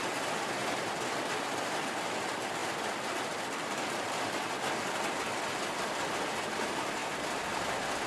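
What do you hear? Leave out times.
Heavy rain pouring steadily.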